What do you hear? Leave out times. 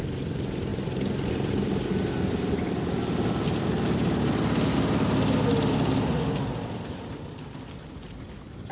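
Burning wreckage of a crashed plane crackling, with sharp pops.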